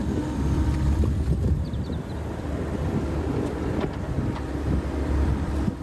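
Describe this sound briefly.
Amphibious excavator on pontoon tracks working in mud and shallow water: its diesel engine runs with a steady low rumble under a dense rush of noise.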